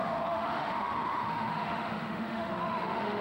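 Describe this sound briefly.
Pack of saloon race cars racing past, several engines at different pitches overlapping and wavering as they run through the bend and down the straight.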